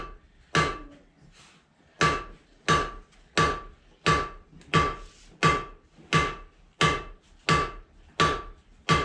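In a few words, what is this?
hammer on anvil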